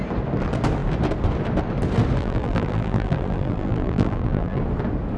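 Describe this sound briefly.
Explosive demolition of reinforced concrete chimney stacks: a long, loud rumble of toppling and collapsing concrete, with many sharp cracks from the blasts and breaking concrete.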